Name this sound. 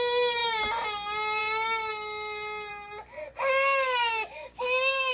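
baby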